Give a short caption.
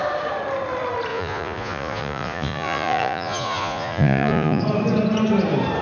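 Live basketball game sound in a gym: the ball bouncing on the hardwood court amid shouting voices of players and spectators, echoing through the large hall.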